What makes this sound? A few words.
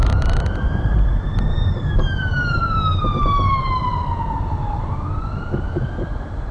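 ambulance siren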